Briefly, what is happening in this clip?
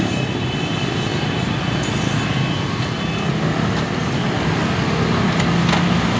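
Motor vehicle engines running and passing.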